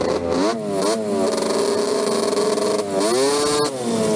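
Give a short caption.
Snowmobile engine idling.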